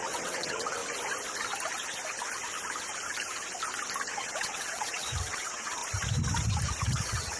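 Small stream trickling steadily in the background, with a few low rumbling bumps on the microphone about two thirds of the way through.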